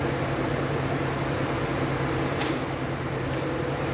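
Steady mechanical hum, with one sharp click about two and a half seconds in.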